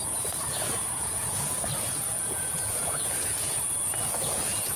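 Steady high-pitched shrill of insects, with a few faint, short bird chirps scattered through and a small click about half a second in.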